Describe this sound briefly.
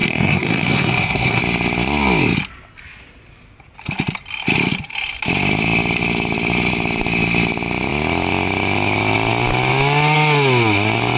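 Used Stihl FS22 brush cutter's small 23 cc two-stroke engine.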